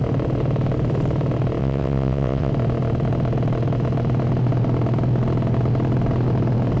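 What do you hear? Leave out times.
Suzuki Satria F150's ported single-cylinder four-stroke engine running loudly through a roadrace exhaust while riding at steady speed.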